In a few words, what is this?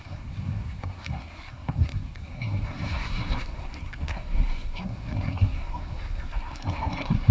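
wind and water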